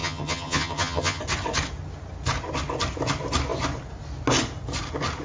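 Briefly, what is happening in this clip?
Large knife finely mincing red onions on a wooden cutting board.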